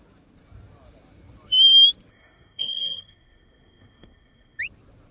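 A shepherd's whistle giving commands to a working sheepdog: five short, clear whistle notes, the first the loudest, some held level and some quick upward flicks.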